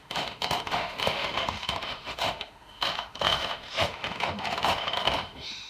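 Hand-crank stainless-steel coffee grinder being turned, its burrs crunching whole coffee beans in an uneven, gritty run of crackles with a brief lull partway through.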